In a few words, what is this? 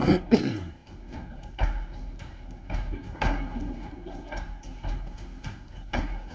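hydraulic press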